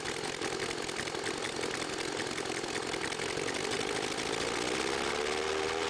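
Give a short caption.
Hand-built 9-cylinder model radial engine running and turning its propeller.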